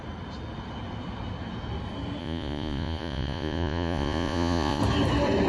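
CAF Urbos low-floor tram approaching on street track and running past, its rumble and wheel noise growing steadily louder, with a low whine from its drive coming in about two seconds in.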